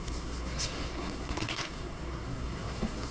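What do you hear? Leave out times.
Dyed reformed gym chalk crushed and crumbled by hand into a heap of chalk powder.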